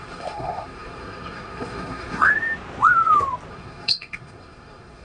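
African grey parrot whistling: a short warbling chatter, then two loud whistles, the first rising and held, the second rising and then sliding down. A sharp click or squeak about four seconds in.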